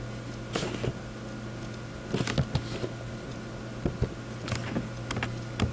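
Computer keyboard keystrokes and mouse clicks, a handful of sharp single clicks spaced irregularly, over a low steady electrical hum.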